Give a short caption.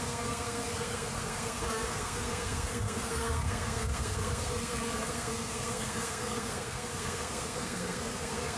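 Honeybees buzzing as they forage on flowering ivy.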